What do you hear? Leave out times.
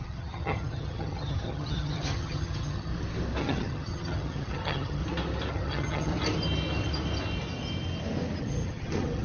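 Tyre-workshop noise: a steady low hum with scattered light clicks and knocks from hand work on a tractor tyre and its screw clamp.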